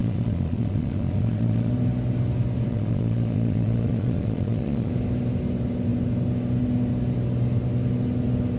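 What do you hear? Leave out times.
Beechcraft V-tail Bonanza's single six-cylinder piston engine and propeller droning steadily, heard from inside the cockpit.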